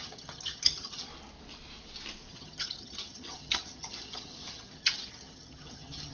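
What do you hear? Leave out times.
Close-up eating sounds: chewing and biting, with irregular small clicks, crackles and mouth smacks.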